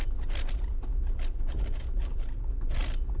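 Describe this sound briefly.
Jeep driving over a rocky dirt track.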